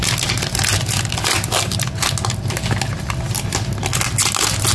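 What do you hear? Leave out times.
Foil trading-card booster pack being torn open and crinkled by hand, with irregular crackles throughout.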